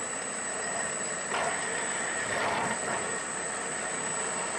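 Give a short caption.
A few sharp taps of a pointed punch marking the metal.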